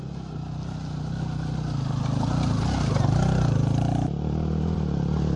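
Motorcycles riding past one after another on a dirt trail, their engine note growing louder as they come close, with an abrupt change about four seconds in.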